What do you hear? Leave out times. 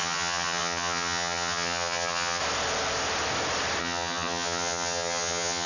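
Heavy diesel engine noise from a Caterpillar 988 wheel loader digging and loading rock, loud and steady.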